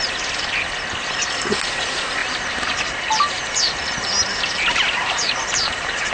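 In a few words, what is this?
birds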